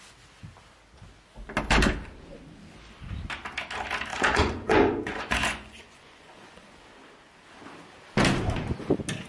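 A key turning in a front-door cylinder lock: a cluster of clicks and rattles in the middle, after a single thud about one and a half seconds in. Near the end the door is pulled open with a clunk and a few knocks.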